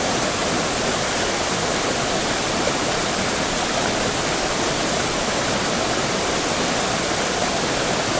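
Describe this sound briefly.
Waterfall: water pouring and splashing in a steady, dense rush.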